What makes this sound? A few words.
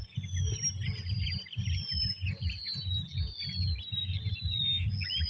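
birds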